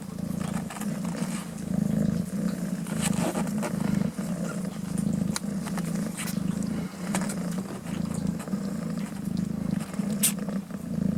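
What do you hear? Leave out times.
A domestic mother cat purring continuously, a low steady purr while she lies nursing her kittens.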